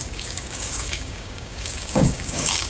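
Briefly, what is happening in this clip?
Metal tongs turning cooked collard greens and shredded meat in a plastic-lined slow cooker: a few faint clicks and soft wet squishes over near silence.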